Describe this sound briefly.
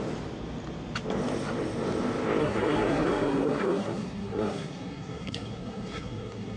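Close-miked eating sounds: chewing a mouthful of pasta, with a metal spoon clicking and scraping against a plastic takeaway container a couple of times.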